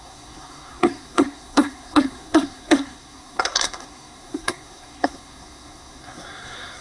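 A hammer striking six times in quick succession, about two or three blows a second, working at the plastic lid of a new paint can with a screwdriver, followed by a few lighter clicks and taps. Crickets chirp steadily in the background.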